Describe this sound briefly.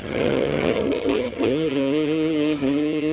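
Kawasaki dirt bike engine being ridden hard.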